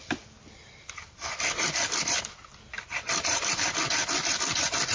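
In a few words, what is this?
hand saw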